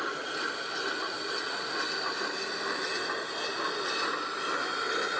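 1:32-scale model steam locomotive and goods wagon running past on the track, a steady, continuous running noise.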